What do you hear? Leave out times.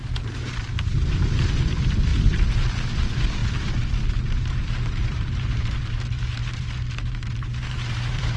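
Heavy rain pouring down on the roof of a pickup truck's covered bed, heard from inside as a dense, uneven hiss that swells and eases, over a steady low hum.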